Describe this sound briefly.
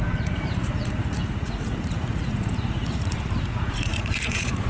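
Quail eggs being tapped and cracked open: a scattering of short, sharp clicks and small cracks at irregular intervals, over a low steady background rumble.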